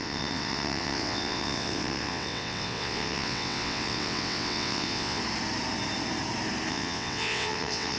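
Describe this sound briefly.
Diesel engines of two backhoe loaders running steadily as they dig and load a dump truck, with a reversing alarm beeping over and over.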